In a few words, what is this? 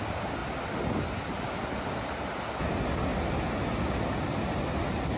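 noise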